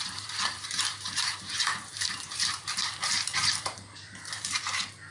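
Fingers kneading a thick, freshly watered gram-flour and rice-flour batter paste in a plastic bowl: a quick run of short wet mixing strokes, several a second.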